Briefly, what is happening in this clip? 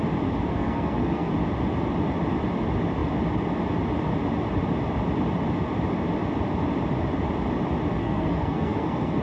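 Steady rushing noise inside the cabin of a car sitting stopped in traffic at a red light.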